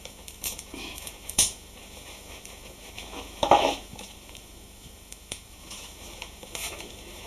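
Thin wooden splints of a woven basket crackling and rustling as a soaked strand is drawn through the rim and pulled tight. There are a few sharp clicks, the loudest about three and a half seconds in, and a longer rustle near the end, over a steady hiss.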